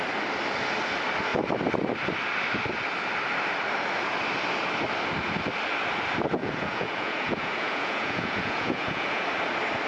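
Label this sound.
jet airliner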